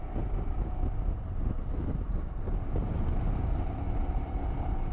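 Motorcycle riding at steady speed: engine drone mixed with wind noise rushing over the microphone, with no change in pace.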